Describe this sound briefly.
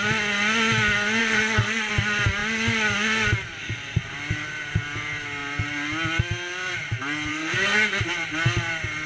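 Small engine of a DRR 90 youth race ATV, revving up and down as it is ridden hard over a rough trail: the pitch climbs and drops again and again with the throttle. Short knocks and rattles from the machine hitting bumps run throughout.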